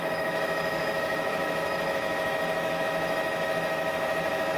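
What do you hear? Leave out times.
Helicopter in level flight heard from inside the cabin: a loud, steady drone of engine and rotor noise with a whine of several fixed tones that holds the same pitch throughout.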